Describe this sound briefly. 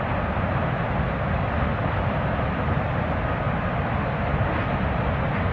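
Steady rushing roar of water pouring down Oroville Dam's overflowing spillway, an even rumble with no changes.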